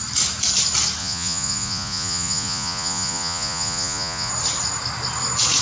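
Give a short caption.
Insects trilling steadily in a high, pulsing chorus.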